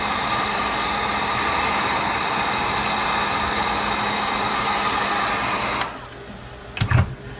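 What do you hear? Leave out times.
Wagner heat gun running steadily, the hum of its fan motor and the rush of hot air, heating a phone's glass back to soften the adhesive underneath.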